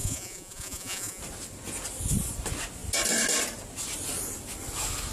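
Brief metallic clatter, a few quick clanks of metal knocking on metal about three seconds in, with a couple of small knocks before it.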